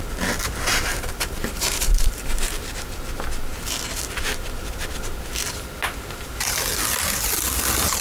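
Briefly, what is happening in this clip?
Hands working green felt onto metal game parts: scratchy rubbing and scraping of felt against metal, with scattered taps and clicks of handling.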